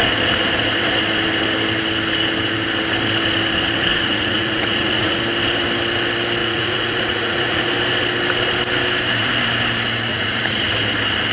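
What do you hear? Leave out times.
Suzuki GSR750 inline-four motorcycle engine running under way, with wind rushing over the microphone.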